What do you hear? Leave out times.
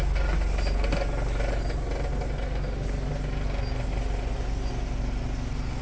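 Diesel bus engine idling with a steady low drone.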